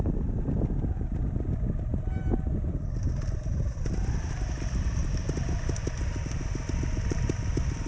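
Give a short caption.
Trials motorcycle engine running close by.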